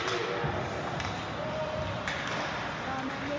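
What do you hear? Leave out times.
Indistinct voices of spectators and players across a hockey rink, with scattered sharp clacks of sticks on the puck and the ice during play.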